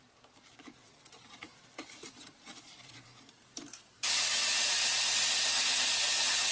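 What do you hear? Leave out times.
Leatherwork by hand: scraping and rubbing passages with sharp clicks and taps.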